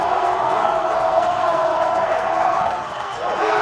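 Football crowd cheering in the stands, a steady wash of noise that eases off about three seconds in.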